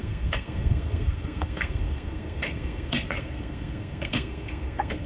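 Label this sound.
pickaxe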